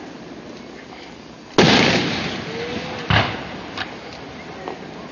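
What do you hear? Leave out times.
Aerial firework shells bursting overhead.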